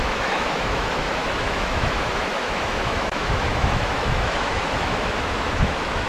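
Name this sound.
stream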